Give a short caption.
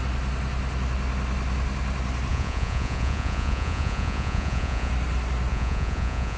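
Big truck's engine running steadily as a low drone, heard from inside the cab while it drives slowly.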